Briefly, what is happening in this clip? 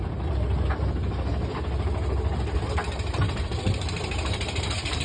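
Mine-train roller coaster cars running along the track, a heavy low rumble with noise over it, broken by a few sharp clacks and rattles from the train.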